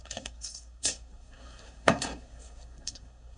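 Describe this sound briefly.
Sharp metallic clinks and scrapes, about half a dozen of them, as the intake heater insert of a Toyota 1HD-FTE diesel intake is pried and worked loose by hand.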